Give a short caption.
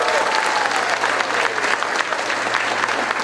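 Audience applauding, growing slightly quieter.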